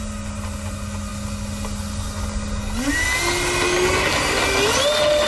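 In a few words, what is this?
ducted fan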